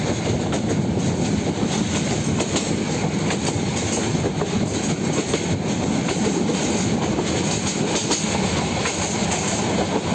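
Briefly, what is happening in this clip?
Tista Express passenger train running at speed, heard from beside a coach: a steady rumble and rush, with the clickety-clack of wheels over rail joints.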